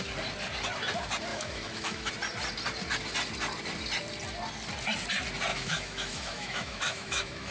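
Dog panting close by, with scuffing and scratching clicks from paws working in sand throughout. A few louder sharp scrapes come just after the halfway point.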